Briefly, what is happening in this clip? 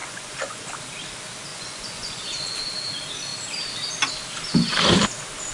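Canoe being paddled in to a rock shore.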